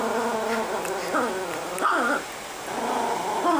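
A chihuahua growling in long growls that rise and fall in pitch, sounding like a motorcycle, in two spells with a short break about two seconds in. It is guarding the bone it is chewing, warning off a hand that pets it.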